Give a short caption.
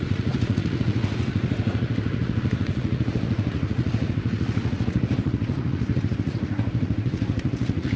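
Farm tractor engine running at a steady speed, with scattered light clicks and crackles.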